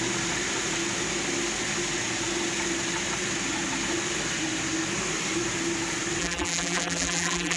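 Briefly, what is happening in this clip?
Electric potato slicing machine running, a steady motor hum with an even hiss.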